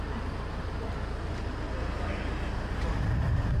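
Night street traffic: a car's engine running close by over a steady low rumble, growing a little louder near the end.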